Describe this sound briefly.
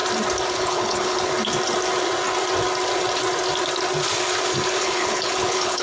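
Breaded cabbage rolls sizzling and crackling in shallow frying oil, a dense steady crackle over a faint steady hum.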